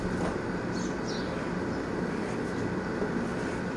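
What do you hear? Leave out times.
Corded electric hair clippers running with a steady buzz while cutting hair at the side of the head.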